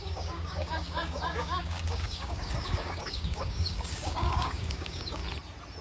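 A flock of backyard chickens clucking and calling over one another with many short, quick calls while they are fed grain.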